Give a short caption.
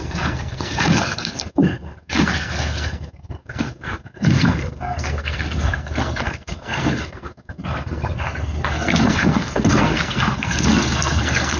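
Huskies splashing and sloshing water in a plastic kiddie pool, in irregular bursts with a few louder splashes.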